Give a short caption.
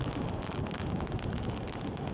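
Steady rain falling, with many sharp, irregular drop impacts ticking close by over a constant hiss of rainfall.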